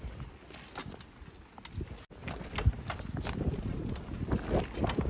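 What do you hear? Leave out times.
Bicycle rolling over a rough, rutted dirt and gravel track.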